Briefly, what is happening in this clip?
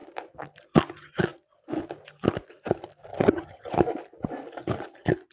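Close-up crunching and chewing of reshaped, compacted shaved ice: a steady run of short crisp crunches.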